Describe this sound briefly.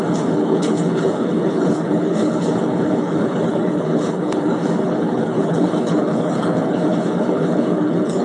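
Gas forge burner running with a steady rushing noise, with a few short metal clicks and clinks scattered through it.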